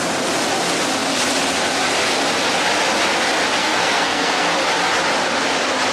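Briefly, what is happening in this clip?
A field of dirt late model race cars circling the track, their V8 engines running together in a loud, steady drone.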